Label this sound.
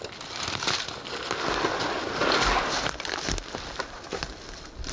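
crackling rustle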